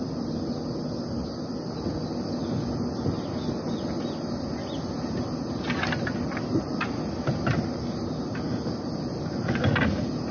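The wooden frame and slatted roll-up wooden top of a folding camping table click and knock as they are handled and set up. A few light clicks come about five and a half to seven and a half seconds in, one louder knock comes about nine and a half seconds in, and quick wooden clacks follow as the rolled top is lifted. A steady high hiss runs underneath.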